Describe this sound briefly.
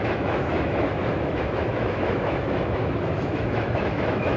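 A long freight train of pipe-loaded wagons rolls across a steel viaduct, hauled by two MLW diesel-electric locomotives.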